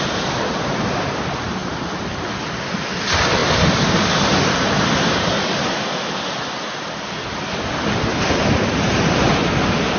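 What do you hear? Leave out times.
Small surf breaking and washing up a sandy beach.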